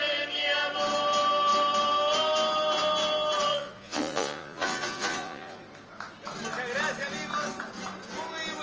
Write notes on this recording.
La joya del pacífico interpretada por el trío Dilema, Mercado El Cardonal